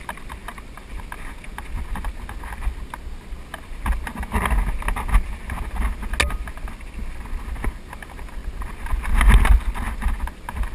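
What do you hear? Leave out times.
Mountain bike rolling down rocky dirt singletrack: tyres rumbling over dirt and stones, with the bike rattling over the bumps.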